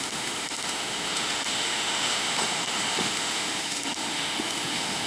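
Hand-held orange smoke flare burning with a steady hiss, with scattered sharp clicks through it.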